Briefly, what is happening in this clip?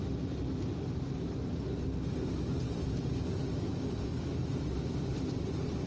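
Steady drone of a turboprop airliner's engines and propellers at taxi power, heard from inside the cabin as the aircraft rolls along the taxiway.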